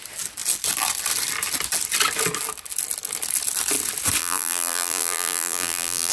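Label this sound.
plastic wrap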